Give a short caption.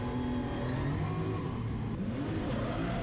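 BMW E92 drift car's engine heard from inside the cockpit during a drift run. It is held at high revs, dropping and climbing again many times as the throttle is lifted and reapplied.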